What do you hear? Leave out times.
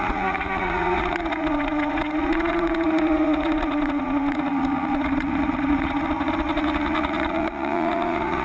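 Kawasaki Ninja 250's parallel-twin engine running hard at high revs, with wind rush at the tail-mounted camera.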